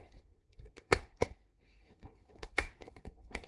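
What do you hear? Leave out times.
Handheld stapler being squeezed repeatedly, driving staples through a clear plastic file sheet.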